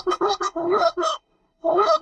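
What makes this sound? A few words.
goose call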